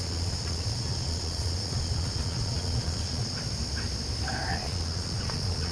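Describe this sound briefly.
Crickets and other insects chirping in a steady, faint, high-pitched chorus over a low outdoor rumble.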